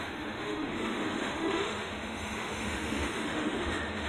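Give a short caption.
Covered hopper cars of a freight grain train rolling past, a steady rumble and clatter of steel wheels on the rails.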